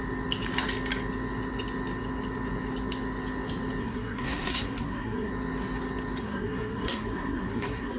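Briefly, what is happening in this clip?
Steady electrical hum with a few light clicks of plastic trimmer comb attachments being handled.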